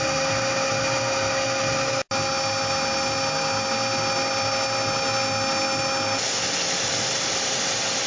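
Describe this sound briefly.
Milling machine running an end mill through a slot, its motor whining steadily, with a vacuum cleaner running alongside to suck away the chips.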